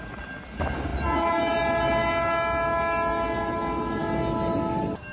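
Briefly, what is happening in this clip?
Locomotive air horn sounding a chord of several notes.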